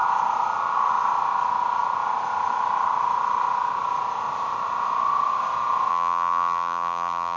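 Vacuum pump cart running with a steady, even drone.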